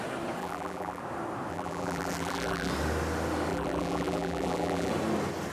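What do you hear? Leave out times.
Heavy tractor-trailer on a low-bed trailer loaded with a tram car drives past close by.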